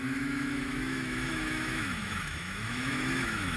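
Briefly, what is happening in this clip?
Arctic Cat snowmobile engine working hard through deep powder.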